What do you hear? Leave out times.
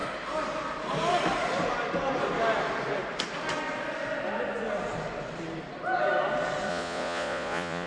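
Ice hockey play in an indoor rink: shouting voices and sharp slams of the puck and bodies against the boards, echoing in the hall.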